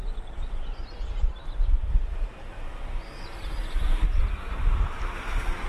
Viseu, fifth floor H18.30